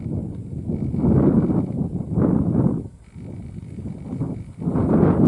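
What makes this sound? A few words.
rifle shot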